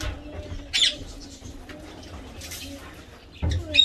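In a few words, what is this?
parakeet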